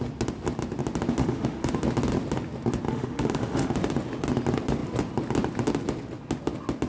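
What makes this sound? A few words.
fireworks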